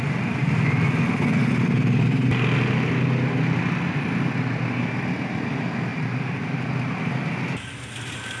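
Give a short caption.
Road traffic, mostly motorbike engines, running past on the street.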